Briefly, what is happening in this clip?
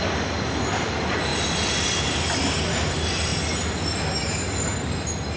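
Mehran Express passenger train rolling past along a station platform: a steady rumble of wheels on rail with frequent irregular clicks over rail joints and a thin, steady high-pitched wheel squeal.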